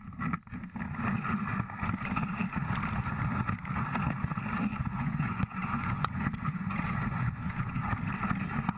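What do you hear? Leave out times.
Dog sled moving off and gliding over packed snow.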